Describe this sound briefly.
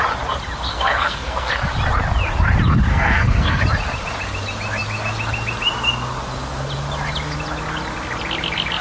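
Pond frogs croaking in rattling runs.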